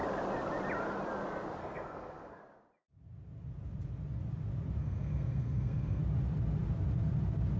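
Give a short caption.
Boeing 737 MAX jet engines at go-around power, a steady roar heard from beside the runway.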